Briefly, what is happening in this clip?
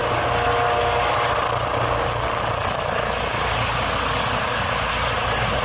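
Eurocopter EC155 (Airbus H155) helicopter hovering low: loud, steady rotor and turbine noise.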